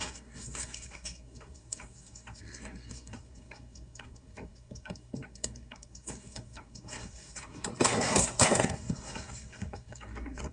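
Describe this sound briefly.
Rapid, even ticking of a Seiko 6139 chronograph watch movement running.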